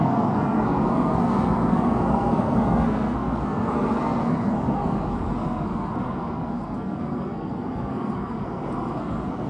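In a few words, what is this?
traffic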